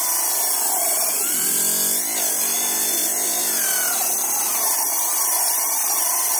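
Small two-stroke nitro glow-fuel RC car engine running with a high-pitched buzz, its pitch wavering up and down for a moment between about one and a half and three and a half seconds in.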